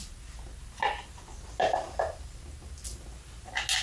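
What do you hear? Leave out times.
A few separate clicks and light knocks from hand work on a stopped engine.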